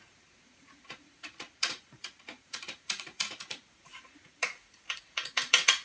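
Irregular light clicks and taps from hands handling the opened 8-track recorder's chassis and tape mechanism, starting about half a second in and coming thicker and louder near the end.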